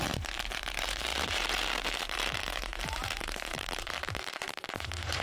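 A ring of chitput crackling crackers burning around a ground spinner (zameen chakkar): dense, rapid crackling and popping over a steady hiss, with a few sharper pops near the end.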